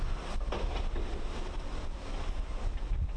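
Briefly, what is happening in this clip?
Wind buffeting the microphone: a loud, gusty low rumble over a steady rushing noise.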